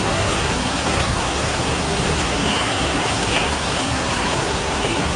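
Woodland ambience: a steady low rumble under faint, short bird chirps that repeat about once a second through the middle.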